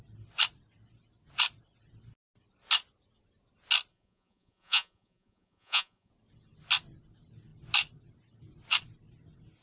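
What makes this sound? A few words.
clock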